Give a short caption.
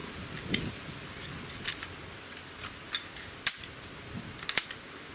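Hatsan Torpedo 150 Sniper gas-piston air rifle being cocked and loaded: a string of sharp metallic clicks and clacks from the under-lever and breech mechanism, about seven in all.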